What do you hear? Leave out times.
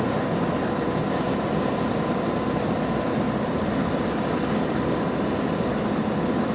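Heavy asphalt-paving machinery running steadily: a continuous diesel and hydraulic drone with a faint high whine.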